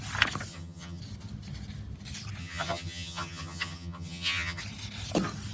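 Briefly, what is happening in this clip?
Pages of a hardcover picture book being turned and smoothed flat by hand. The paper makes a few soft swishes and rustles over a low steady hum.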